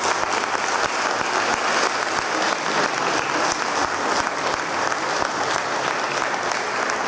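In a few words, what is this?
applause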